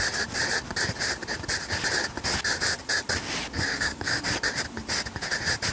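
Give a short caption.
Sharpened wooden graphite pencil writing by hand on lined paper: a quick run of short, scratchy strokes with brief gaps between letters.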